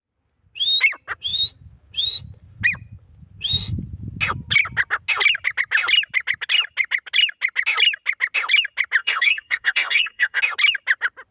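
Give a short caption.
Grey francolin calling: a few separate rising notes.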